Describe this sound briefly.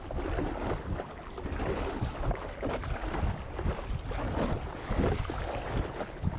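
Choppy sea water splashing irregularly against the nose of a stand-up paddleboard as it is paddled along, with paddle strokes in the water and a steady rumble of wind on the microphone.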